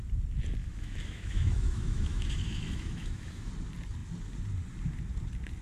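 Wind buffeting the microphone, an uneven, gusty low rumble, with a fainter hiss of small waves washing on the pebble shore.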